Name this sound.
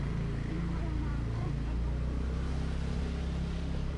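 motorcycle engine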